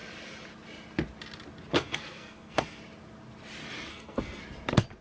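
Handling knocks as a laptop is set down and moved about on a laptop stand: about five separate light knocks and clicks over a low background hiss.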